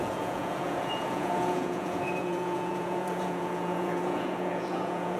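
JR Kyushu 415 series electric train at the platform, its onboard electrical equipment giving a steady hum. A sudden hiss of air starts near the end.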